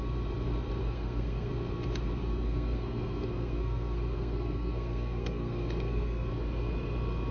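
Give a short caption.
Old packaged air conditioning unit running close by: its compressor and condenser fan motor give a steady hum and rumble with a steady whine, and a few faint ticks. The technician judges both motors healthy, with normal current draw.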